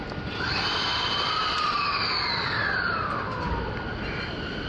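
JR 209 series electric commuter train pulling away from the platform, its traction motors and inverter whining in several tones, some of them gliding downward in pitch.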